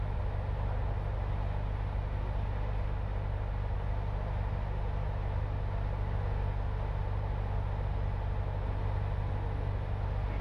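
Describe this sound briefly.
Piston engine and propeller of a single-engine light aircraft in flight, heard from inside the cabin as a loud, steady, unchanging drone with a deep hum.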